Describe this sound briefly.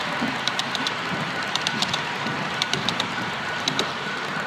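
HO scale model coal hopper cars rolling past on the track, their metal wheels clicking in small irregular clusters over the rail joints above a steady hiss.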